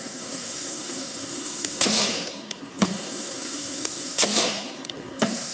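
Compressed air hissing as an air-line fitting feeds the air-operated differential locker of a Tatra axle: a steady hiss for about two seconds, then four sharp bursts of hiss roughly a second apart. The air pressurises the locker.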